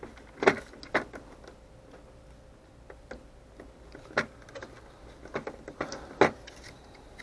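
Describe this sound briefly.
Hard clear plastic model-engine parts clicking, knocking and scraping against each other as they are handled and pressed together by hand, in irregular clusters of sharp clicks. A piece is being forced that will not seat because it is on backwards.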